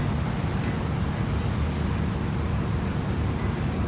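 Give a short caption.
Steady rushing outdoor noise beside the flowing spring river, heaviest in the low end.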